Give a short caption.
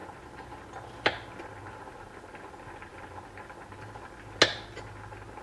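Kitchen knife chopping a peeled carrot into small discs, each cut ending in a sharp knock.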